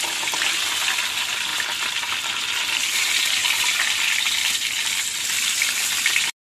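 Whole fish shallow-frying in hot oil in a wok, a steady sizzle with fine crackles, while they are being turned over with a wooden spatula once one side is cooked. The sizzle cuts off abruptly near the end.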